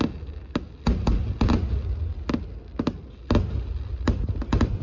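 Daytime fireworks display: aerial firework shells bursting in a rapid, irregular volley of a dozen or more sharp bangs over a continuous low rumble.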